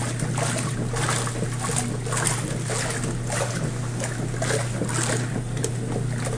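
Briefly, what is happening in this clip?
1935 Maytag Model 30WP wringer washer running: a steady electric-motor hum under the agitator churning and sloshing soapy water and clothes in the tub.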